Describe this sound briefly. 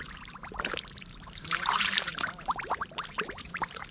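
Gloved hands splashing and sloshing in the shallow, muddy water of a drained pond while groping for fish.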